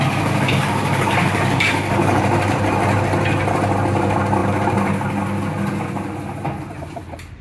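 Shallot-slicing machine running: a steady motor hum with a constant whirring rattle as the small onions are sliced, dying away about six and a half to seven and a half seconds in.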